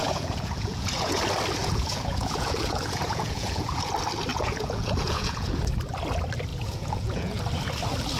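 Water splashing and sloshing in irregular bursts as a fine-mesh net is hauled and gathered by hand through shallow river water, over a steady low rumble.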